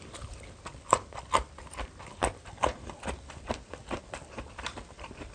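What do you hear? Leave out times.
A person chewing and biting food close to the microphone: many small, irregular crunches and mouth clicks.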